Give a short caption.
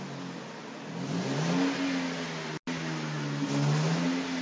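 Opel car engine revved again and again through its exhaust during an HHO carbon clean, blowing soot and vapour out of the tailpipe.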